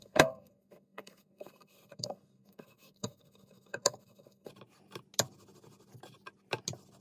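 Wooden rolling pin rolling out dough on a floured bamboo cutting board: soft scraping and rubbing, broken by irregular knocks of the pin against the board, the loudest a little under half a second in.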